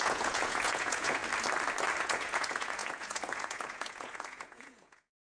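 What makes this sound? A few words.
applause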